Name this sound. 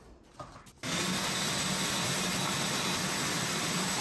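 shop vacuum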